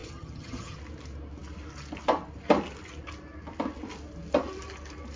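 Raw minced-meat kefta with grated carrot, zucchini and onion being squeezed and kneaded by hand in a glass bowl: soft wet squelching, with a few louder squishes in the middle.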